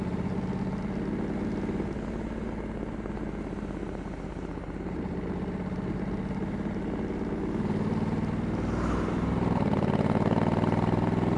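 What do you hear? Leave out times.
Honda Africa Twin 1100's parallel-twin engine, with stock exhaust, running under way as the bike is ridden, its revs rising and falling with the throttle.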